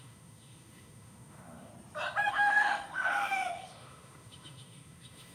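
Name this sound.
rooster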